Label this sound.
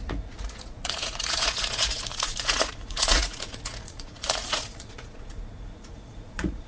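trading cards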